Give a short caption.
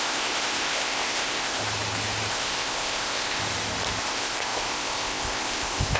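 Steady rush of running water from a garden pond's water feature, growing slightly fainter.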